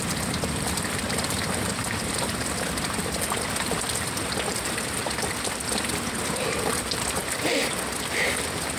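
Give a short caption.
Light rain easing off at the tail of a thunderstorm: a soft steady patter of drops and drips with many small ticks, over a steady high-pitched hiss.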